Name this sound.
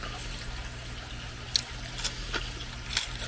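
chewing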